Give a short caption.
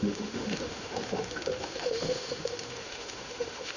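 Scuba diver breathing through a regulator underwater: a faint hissing inhale.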